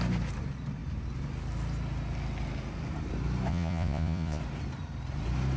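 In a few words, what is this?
SUV engine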